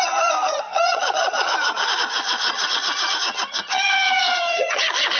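A man's mock wailing through a stage microphone: drawn-out cries that fall in pitch and waver, broken up by quick stuttering sobs, with a second long falling cry a little past the middle.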